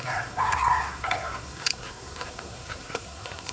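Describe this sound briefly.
Close-miked chewing of a soft sweet, with many wet mouth clicks and smacks over a low rumble from the mouth.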